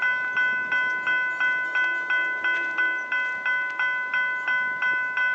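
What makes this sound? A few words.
crossing bell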